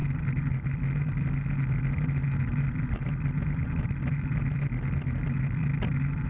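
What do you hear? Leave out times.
Steady rushing noise of a handbike at speed, heard through a camera mounted on the bike: wind on the microphone with the hum of tyres and chain drive on asphalt.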